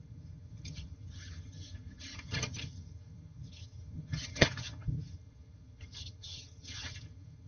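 Rustling and light clicking of Lego pieces being handled during a build, in several short bursts, with one sharper click a little past the middle.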